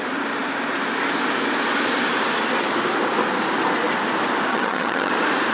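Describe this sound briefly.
Road traffic passing through a busy intersection: a steady wash of car and SUV engine and tyre noise that swells and fades as vehicles go by.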